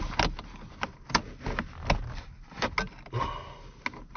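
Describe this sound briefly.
Irregular clicks, knocks and rustling of plastic parts and wiring being handled under a truck's dashboard, as a vacuum line is worked around the heater box.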